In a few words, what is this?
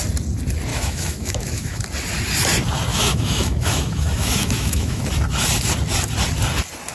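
forest litter rustling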